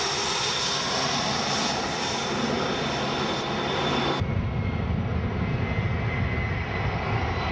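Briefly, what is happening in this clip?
Turbofan airliners on landing approach passing close overhead.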